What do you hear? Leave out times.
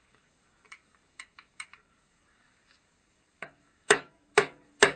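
Soft-faced copper-and-hide mallet tapping the aluminium gearbox cover of a Triumph Bonneville T120 home onto the case.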